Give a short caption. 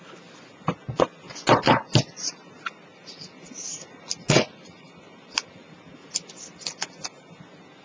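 Cardboard pieces and paper strips being handled and set down on a cutting mat: scattered light taps, rustles and clicks.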